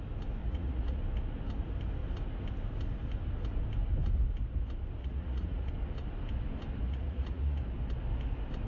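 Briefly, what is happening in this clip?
Steady road noise inside a moving car: a continuous low rumble of tyres and engine at cruising speed.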